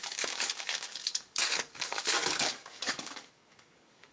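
Trading-card pack wrapper crinkling as it is handled, then torn open with a loud rip about one and a half seconds in.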